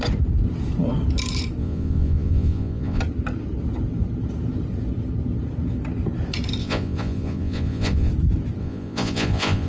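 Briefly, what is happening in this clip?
Scattered plastic clicks and taps as a grille is handled and pressed into a car's plastic bumper opening.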